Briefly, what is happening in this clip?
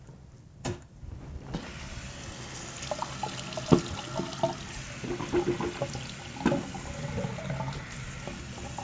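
Water running in a steady hiss, with scattered clicks and knocks.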